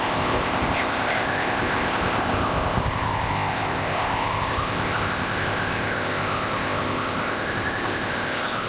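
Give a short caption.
Emergency-vehicle siren wailing.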